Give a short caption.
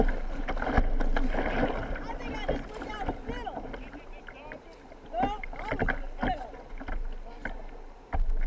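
Whitewater rapids rushing and splashing around a kayak, close on the bow, with paddle strokes slapping the water.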